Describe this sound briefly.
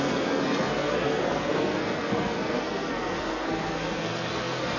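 A Gotha T2-62 tramcar running close by, its motor hum and wheel-on-rail noise mixed with steady road traffic noise.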